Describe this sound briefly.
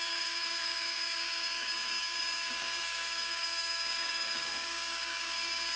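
Cordless drill spinning a paddle mixer through epoxy resin in a plastic bucket, a steady motor whine.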